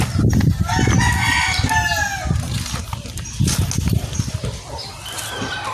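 A rooster crowing once, starting about a second in, with a few dull knocks before and after it.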